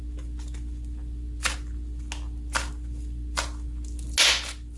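Butter slime being stretched and kneaded by hand, giving a few soft clicks and one louder sharp pop about four and a half seconds in.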